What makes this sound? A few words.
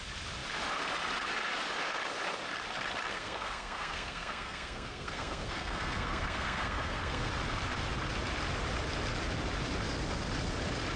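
wind noise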